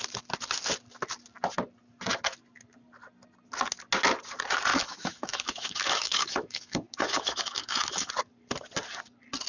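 Plastic shrink wrap being torn and crinkled off a sealed box of hockey cards, then the cardboard box opened and its inner packaging pulled out, in irregular bursts of rustling and crackling, busiest in the middle.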